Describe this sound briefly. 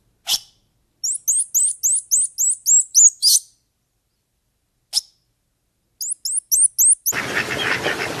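Birds calling: two short runs of rapid, high, thin chirps.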